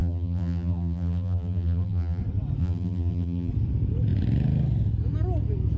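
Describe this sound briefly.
Enduro motorcycle engines running and revving.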